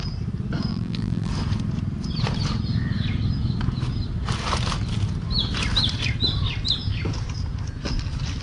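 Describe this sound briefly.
Small packets and a plastic bag being handled, with scattered clicks and rustles.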